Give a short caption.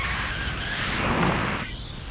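Wind buffeting the microphone of a camera held out in flight under a tandem paraglider, a steady low rumble.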